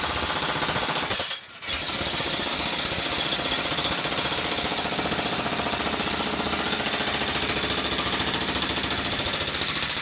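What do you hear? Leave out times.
Electric jackhammer pounding and breaking up a concrete slab in a continuous rapid hammering.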